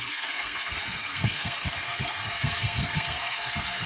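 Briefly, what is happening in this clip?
Handling noise from a phone held close: irregular low bumps and rubbing against cloth over a steady hiss with a faint high whine.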